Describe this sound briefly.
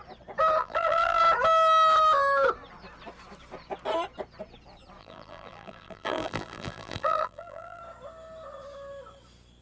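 A rooster crowing.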